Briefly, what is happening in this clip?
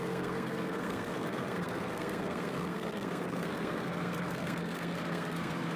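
Classic Porsche 911's air-cooled flat-six engine heard loud from inside the cabin under hard acceleration on track.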